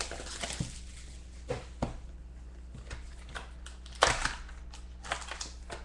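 Plastic wrapping crinkling and tearing as hands unwrap a box of football trading cards, with scattered small clicks and one louder rustle about four seconds in.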